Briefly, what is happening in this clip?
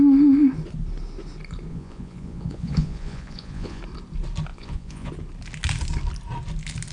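Close-up chewing and biting of pizza.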